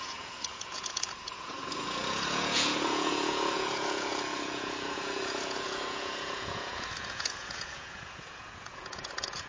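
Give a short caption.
Road traffic.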